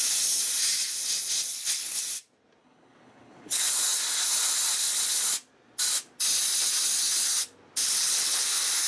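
Compressed-air blow gun blasting dust out of a Makita brushless tool's motor section in hissing bursts: four longer blasts and one short one about five and a half seconds in.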